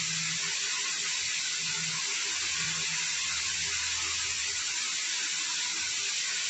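Steady hiss of room noise, with a low hum that fades in and out every second or so.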